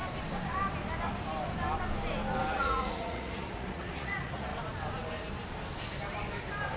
Soundscapes > Urban
250730 165533 PH Loud siren in Calapan
Loud warning siren in Calapan city at 5PM. Everyday at 7AM, 12PM and 5PM, people living in Calapan city (Oriental Mindoro, Philippines) can hear the loud siren audible at #0:30. As I recorded it as 5PM, one can also hear students chatting and playing in the suroundings, some distant street loudspeakers, and quite heavy traffic in the town. Recorded in July 2025 with a Zoom H5studio (built-in XY microphones). Fade in/out applied in Audacity.
Calapan-city, typhoon, urban, city, soundscape, people, military, danger, noisy, fire, alert, Philippines, field-recording, bomb, traffic, vehicles, defence, atmosphere, town, voices, ambience, disaster, alarm, civil, siren, hurricane, loud, tornado